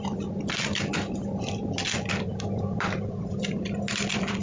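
A knife cutting through yardlong beans held in the hand: a few faint, crisp snips in small clusters.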